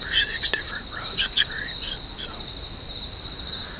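Crickets singing in a steady, high-pitched insect chorus, with a few short, lower chirps and faint clicks in the first couple of seconds.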